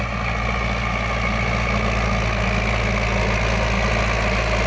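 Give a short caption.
Preet tractor's diesel engine running steadily as it pulls a plough through the field, growing steadily louder as the tractor comes up close.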